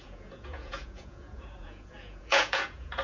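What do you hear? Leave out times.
A few sharp knocks and clicks from a plywood panel and its metal hinge being handled and set on a tiled floor.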